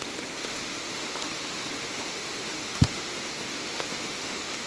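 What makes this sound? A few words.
rain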